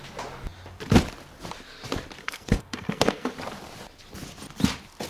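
Packing a suitcase: rustling fabric and a series of soft knocks and thumps as clothes and gear are put in, the loudest thump about a second in.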